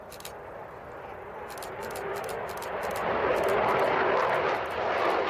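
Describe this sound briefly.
Two Eurofighter Typhoon jets' turbofan engines climbing out overhead as a pair.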